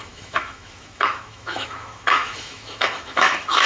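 Irregular clacks and knocks from a dog puzzle board's pegs and sliding covers as a husky noses and pushes at them, searching for hidden treats. There are about nine sharp knocks in uneven rhythm, and the loudest come near the end.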